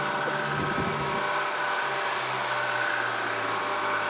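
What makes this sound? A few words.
awning motor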